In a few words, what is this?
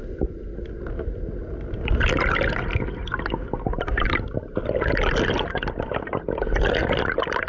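water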